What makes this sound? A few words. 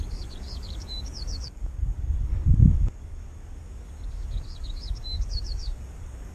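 bird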